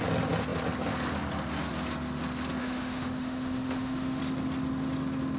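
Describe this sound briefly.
SEPPI M. Miniforst pick-up shredder on a tractor chopping olive pruning branches: a steady hum from the tractor and rotor under dense crackling and splintering of wood.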